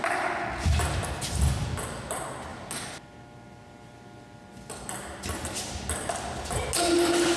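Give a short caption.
Two table tennis rallies: a plastic ball clicking off rackets and the table in quick succession.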